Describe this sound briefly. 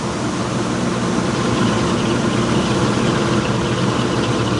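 Panasonic NA-F180P7T top-load washing machine running through its wash cycle with a steady motor hum.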